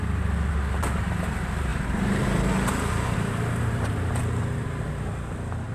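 Low rumble of a motor vehicle, swelling about two seconds in and then easing off, with a few sharp slaps of boxing gloves landing in sparring.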